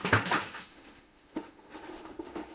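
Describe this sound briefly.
A cat rummaging in an open wooden kitchen drawer: irregular rattling, clattering and rustling of the drawer's contents in bursts, as packets and papers are pawed about and knocked out onto the floor.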